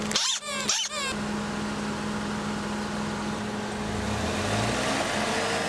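Rubber squeaky toys squeezed by hand, giving two short squeaks about half a second in. Then a car engine runs steadily and picks up with a low rumble from about three and a half seconds in as the car begins to roll forward.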